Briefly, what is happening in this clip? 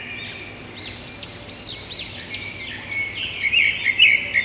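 Birds chirping and calling in repeated bursts of quick, high chirps, with a faint steady hum underneath.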